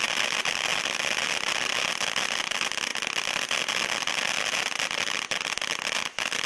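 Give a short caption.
Golden Shower fan-shaped 500-gram firework fountain burning: a steady hissing rush of sparks peppered with crackling.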